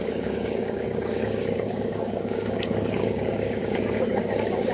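Small spinning reel being wound steadily as a lure is retrieved: a continuous, even whirring.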